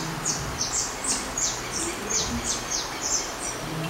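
A small bird chirping over and over in the background: short, high chirps that fall in pitch, about three a second, heard faintly.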